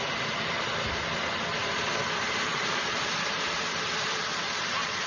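Electric coconut grating machine running steadily, its rotary grinding disc shredding coconut meat into a fine grated mass: a loud, even mechanical whirr and grind with no let-up.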